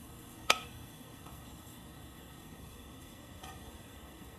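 Wooden spatula stirring diced chicken and vegetables in a nonstick frying pan over a faint sizzle, with one sharp knock of the spatula on the pan under a second in and a softer one later.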